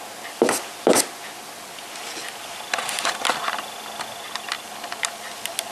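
Marker on a whiteboard: two sharp taps about half a second in, then a run of faint light ticks and scrapes as it draws.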